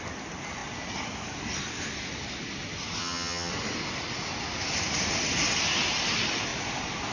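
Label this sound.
ocean waves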